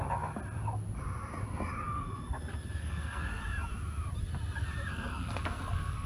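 Speckled Sussex rooster crowing in several long, drawn-out, strange-sounding calls, the really funny sounds the breed makes.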